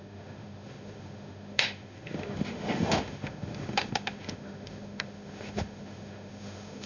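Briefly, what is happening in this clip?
Small handling sounds of nail-art tools on paper.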